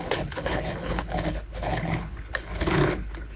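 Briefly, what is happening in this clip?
Small screwdriver turning the battery-cover screw of a plastic RC remote controller.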